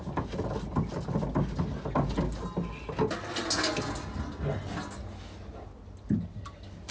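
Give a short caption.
Big blue plastic water-filter housing, the one holding the ceramic filter, being unscrewed from its cap and lowered. Plastic clicks and knocks.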